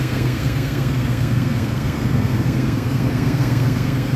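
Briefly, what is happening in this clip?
ATV engine running steadily while being ridden, its low drone holding a nearly even pitch throughout.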